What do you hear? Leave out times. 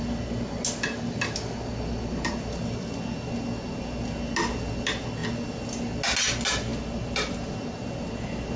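Metal tongs clinking against a stainless steel skillet and a ceramic plate as sauced chicken wings are lifted out and plated: scattered sharp clinks, often two or three in quick succession, over a low steady hum.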